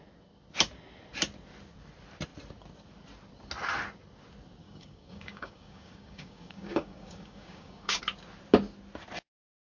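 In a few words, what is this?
ink pad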